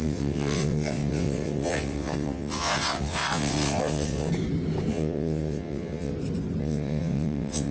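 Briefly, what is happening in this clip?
Handling noise: a plastic tray insert and a zippered carry case being moved about.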